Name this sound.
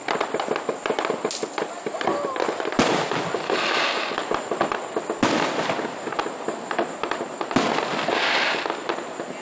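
fireworks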